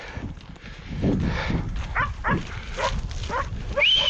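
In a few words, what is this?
whistle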